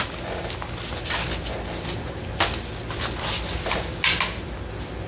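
The last hand-sanding stroke of a harmonica slider on sandpaper dies away at the start, then a few light clicks and taps as the harmonica and slider are handled, the loudest a quick pair about three and a half seconds in, over a low steady hum.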